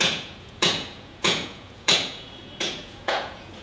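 Hand tool clicking against metal fittings on a motorcycle frame: six sharp clicks, about two thirds of a second apart, each dying away quickly.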